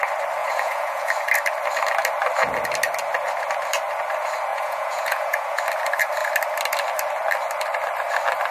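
Scattered sharp clicks and taps of a small screwdriver and the plastic cyclone housing of a Dyson V6 cordless vacuum being handled and worked on, over a steady background hiss.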